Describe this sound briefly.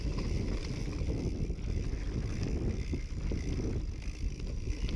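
Mountain bike descending a rocky dirt trail: heavy wind rumble on the camera microphone over tyres rolling on dirt and rock and the bike rattling, with a couple of sharp knocks as it hits rocks.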